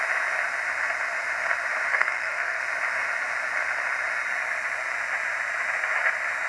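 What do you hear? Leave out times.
ARC-5 command set receiver tuned to a CW station: a beep tone keyed on and off in Morse code dots and dashes over steady static hiss.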